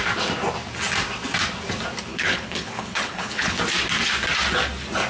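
A wet cocker spaniel being rubbed dry with a towel: an irregular run of short rustles and scuffs.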